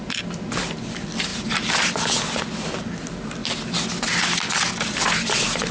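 Paper pages of a book being handled and turned, with irregular crinkly rustles and crackles.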